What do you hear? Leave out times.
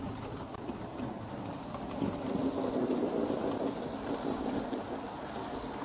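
H0-scale model trains running on the layout.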